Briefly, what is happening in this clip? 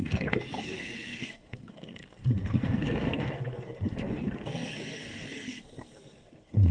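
Scuba diver breathing through a regulator underwater: a hissing inhale.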